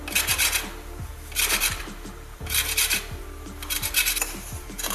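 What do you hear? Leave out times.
Kitchen handling over a ceramic plate.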